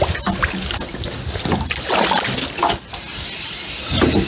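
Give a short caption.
A small boat being pushed along with a long wooden pole: water splashing and sloshing as the pole goes in and out of the river.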